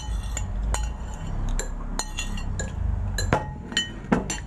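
Spoons clinking against ceramic bowls and plates while eating: a dozen or so sharp, irregular clinks with a short ring.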